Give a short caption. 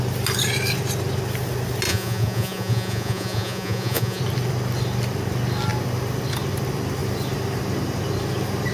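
Metal spoon clinking against a stainless sauté pan of shrimp in tomato sauce: a few sharp, spread-out clinks.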